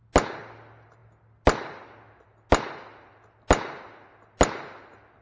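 Five shots from a Freedom Arms Model 83 revolver in .45 Colt, firing 212-grain cast hollow-point handloads, about a second apart. Each shot trails off over about a second.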